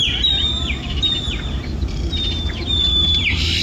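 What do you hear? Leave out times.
Birds calling.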